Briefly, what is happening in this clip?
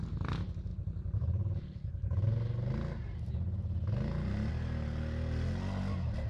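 Quad bike (ATV) engine running steadily at low revs.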